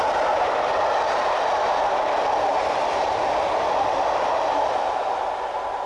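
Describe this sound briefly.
Steam locomotive 60103 Flying Scotsman approaching at speed, growing steadily louder.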